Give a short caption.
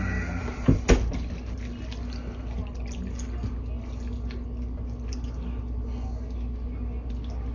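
Sliced cucumbers being mixed by hand in a glass bowl of water, vinegar and sugar: wet sloshing with scattered sharp clicks against the glass, over a steady low hum.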